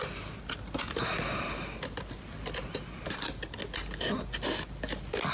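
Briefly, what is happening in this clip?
Small craft scissors snipping cardstock, trimming the overhang off the folded corners of a paper box lid: an irregular run of short, sharp snips and clicks.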